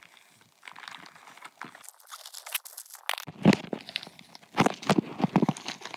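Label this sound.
plastic bag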